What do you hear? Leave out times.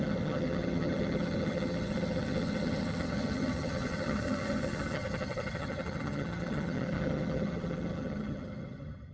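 Fiat Doblò van with a tuned 1.3 Multijet diesel engine and a big Garrett 1549 turbo, driving along, its engine note climbing and dropping back a few times.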